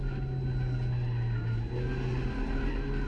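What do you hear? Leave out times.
Honda Civic EG's B18C 1.8-litre inline-four running hard on track, heard from inside the caged cabin.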